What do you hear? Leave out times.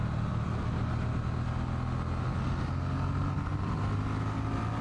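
Triumph T100 Bonneville's parallel-twin engine pulling hard in a roll-on acceleration, its pitch rising slowly and steadily, over road and wind noise.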